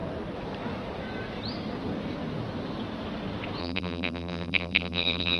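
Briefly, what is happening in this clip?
Birds calling by a lake.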